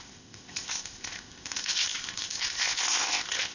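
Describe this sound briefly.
Foil wrappers of 2021 Panini Prizm UFC retail card packs crinkling and tearing as they are opened by hand. The sound comes in irregular bursts.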